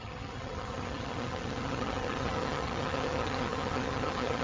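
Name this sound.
bees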